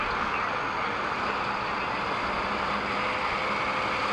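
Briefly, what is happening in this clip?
A large vehicle's engine running steadily, a constant hum and hiss.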